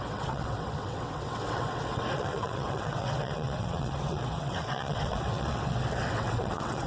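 Nissan Armada's V8 engine running low and steady while the SUV crawls slowly over a dirt mound. A few short sharp clicks sit on top of it, the loudest one near the end.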